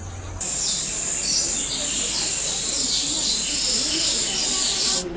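A high-pitched outdoor chorus of chirping insects and birds that comes in abruptly about half a second in and cuts off near the end.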